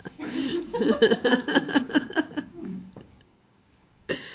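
Laughter, a run of quick, evenly repeating pulses lasting about two and a half seconds, then a short hush.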